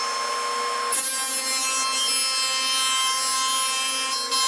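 Table saw running with a steady whine; about a second in the blade starts cutting a groove into a melamine panel fed along the fence, and the cutting noise carries on to the end.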